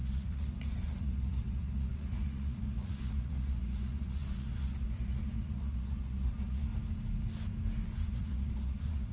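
Graphite pencil scratching across sketchbook paper in many short, irregular strokes, over a steady low hum.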